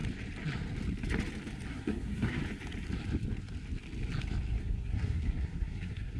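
Mountain bike riding down a dry, rocky dirt trail: the tyres rumble over dirt and stones, and the bike clatters with frequent short knocks over the bumps.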